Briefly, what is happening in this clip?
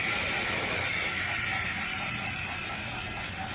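A small geared motor whirring steadily with faint regular clicking, slowly getting quieter.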